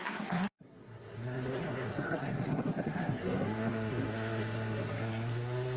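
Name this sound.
outboard motor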